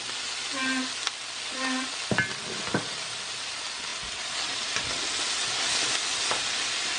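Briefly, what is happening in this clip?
Vegetables sizzling in hot oil in a stainless steel frying pan, a steady hiss.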